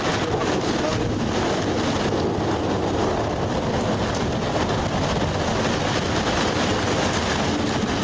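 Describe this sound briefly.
Steady heavy rain during a thunderstorm, with thunder rumbling underneath.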